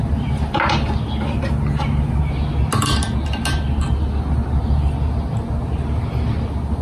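A few light clicks and taps as pencils holding strings are handled and laid across the metal rims of glass mason jars: one about a second in, then two close together around three seconds in, over a faint steady room hum.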